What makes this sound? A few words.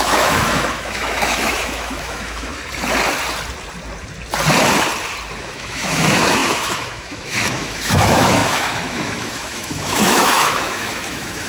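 lake waves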